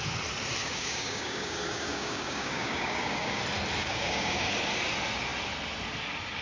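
A car driving past on a wet road, its tyres hissing on the wet surface; the sound swells to a peak about three and a half to four and a half seconds in and then fades away.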